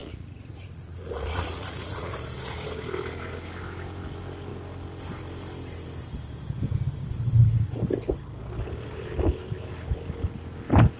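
Motor scooter engine running steadily under way, with road and wind noise. From about two-thirds of the way in come a few short loud bursts, the loudest near the end.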